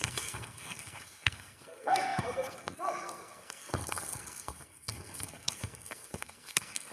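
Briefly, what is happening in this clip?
Voices calling out, with scattered sharp thuds and slaps of a football being thrown and caught by hand and footsteps running on grass.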